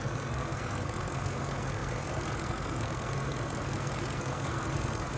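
Vehicle engine idling steadily under the open hood, with its cooling fan spinning and the air conditioning running.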